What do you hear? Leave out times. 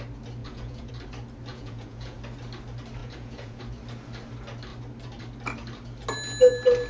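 Weight-driven locomotive-shaped cuckoo clocks ticking steadily.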